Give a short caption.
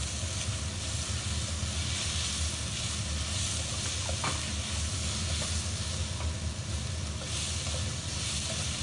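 Chicken, onion and bell pepper sizzling in a hot wok while a slotted spatula stirs and tosses them, with a few sharp clicks of the spatula against the pan, over a steady low rumble.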